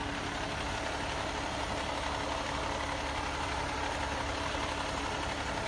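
Diesel engine of a 2011 Pierce rescue fire engine idling steadily, heard from beneath the chassis.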